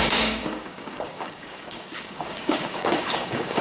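A wooden front door shuts with a sharp knock, followed by faint, irregular footsteps on a hard floor.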